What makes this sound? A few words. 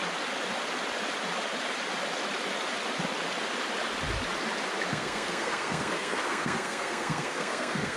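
stream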